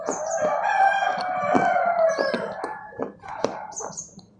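A rooster crowing once, a long call of about two and a half seconds that sinks slightly in pitch toward its end. Sharp close-up mouth clicks from chewing run under it, with a few short high chirps.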